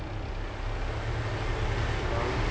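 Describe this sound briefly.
Steady low rumble of background noise with a faint hiss above it.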